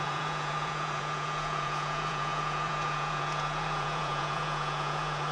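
Electric heat gun running steadily, blowing hot air with a low motor hum and a thin steady whine, heating vinyl wrap film so it can be smoothed on.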